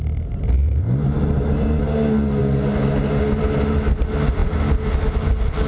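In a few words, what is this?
jet ski engine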